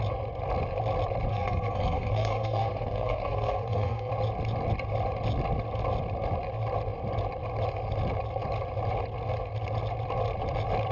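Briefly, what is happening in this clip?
Steady rush of wind and tyre rumble from a road bike rolling along a rough mountain road, heard on the riding camera's microphone, with a few sharp clicks from bumps.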